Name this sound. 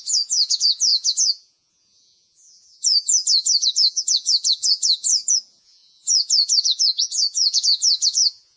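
white-eye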